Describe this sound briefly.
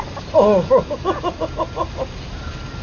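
Young Tibetan terrier puppies, about three weeks old, whimpering and yipping.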